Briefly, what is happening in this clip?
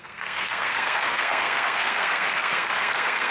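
Audience applauding: a brief quiet.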